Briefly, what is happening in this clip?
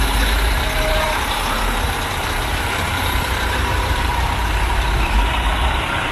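Heavy diesel trucks running, a steady deep rumble with a noisy wash over it.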